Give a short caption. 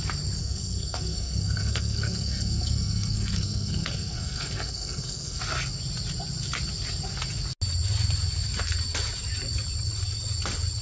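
Insects trilling as a steady high-pitched drone over a low rumble.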